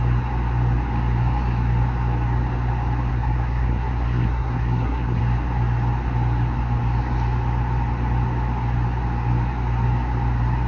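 Steady low hum with a faint even hiss: background noise of a room, like a fan or appliance running, unchanging throughout.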